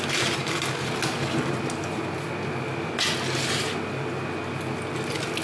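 Aluminium foil crinkling and crackling as a foil-wrapped parcel is peeled open by hand, in short scattered crackles with the sharpest one about three seconds in.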